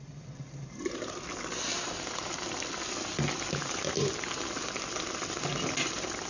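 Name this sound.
simmering pan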